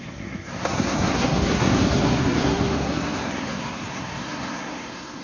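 Small waves breaking and washing up the beach. The surge swells about half a second in and slowly fades away over the next few seconds.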